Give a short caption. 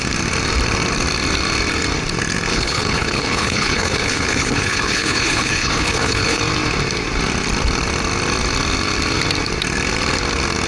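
Racing go-kart engine heard on board a kart on a dirt oval, running hard with its revs rising and falling again and again through the laps.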